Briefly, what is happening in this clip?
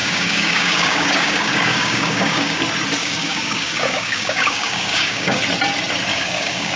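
Kitchen tap running a steady stream of water over drained spaghetti in an enamel colander in a stainless steel sink.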